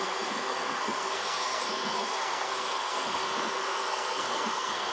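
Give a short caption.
CNC router spindle motor running at a steady high speed while its bit carves letters into a plywood plaque. It is a constant, even motor whine with cutting noise.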